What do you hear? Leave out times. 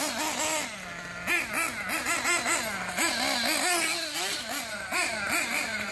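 Small nitro glow engine of a 1/8-scale RC buggy running at a high buzzing pitch that keeps rising and falling as the throttle is blipped.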